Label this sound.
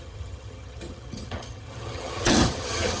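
air tool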